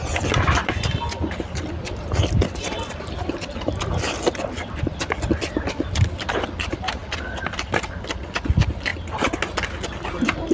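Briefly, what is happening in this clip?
Close-miked eating sounds of a person chewing mutton curry and rice, with many irregular mouth clicks and smacks.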